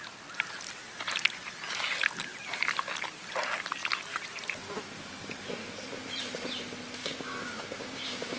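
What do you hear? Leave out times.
Wet squelching and slapping of hands kneading raw chicken in a thick spice marinade in a clay pot, in quick irregular strokes.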